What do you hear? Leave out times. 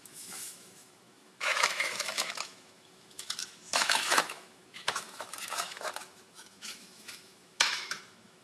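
Rigid plastic food trays and a lid being handled and pulled apart: bursts of crinkling and scraping plastic.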